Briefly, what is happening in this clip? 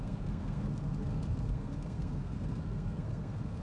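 Inside the cabin of a 2014 GMC Terrain driving on a wet road at about 33 mph: a steady low rumble of tyres and the 2.4-litre four-cylinder engine, with rain on the windshield, the wipers running and scattered light clicks.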